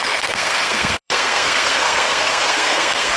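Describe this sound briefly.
Steady rushing of a shallow creek running over gravel and stones, with a few brief sharp clicks.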